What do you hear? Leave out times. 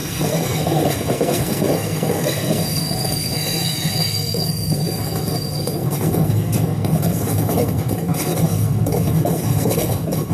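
Freight train of open box wagons loaded with stone rolling past close by: a steady rumble of wheels on rail with irregular clacks and knocks.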